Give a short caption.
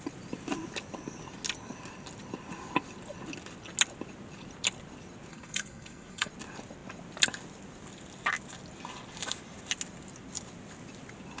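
A person biting into and chewing a small baked frozen pizza, heard as quiet mouth clicks and smacks at irregular intervals.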